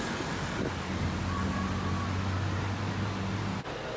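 Steady low machine hum, like an engine running at a constant speed, over outdoor traffic noise. It cuts off abruptly near the end.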